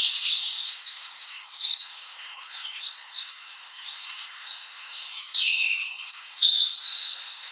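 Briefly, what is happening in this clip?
Birds singing.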